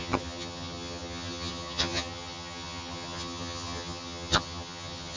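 Fillet knife working through raw sailfish on a plastic fillet board: sharp clicks of the blade against the board, the loudest about four and a half seconds in, over a steady low hum.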